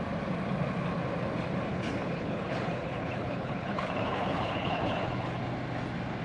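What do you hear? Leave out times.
Passenger train approaching and running across a level crossing.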